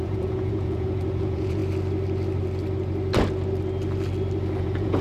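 An engine idling with a steady low hum. One sharp knock comes about three seconds in and a fainter one near the end.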